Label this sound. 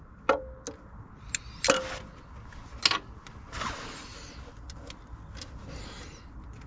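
ratchet wrench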